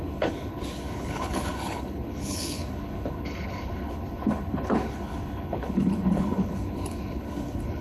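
Kitchenware being handled: a few sharp knocks and clicks, the loudest about five seconds in, then a short cluster of softer handling noises around six seconds, over a steady low hum.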